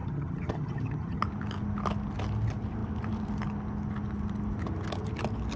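Raccoon eating dry pet-food kibble from a bowl: irregular crisp crunches and clicks of chewing. A steady low hum runs underneath.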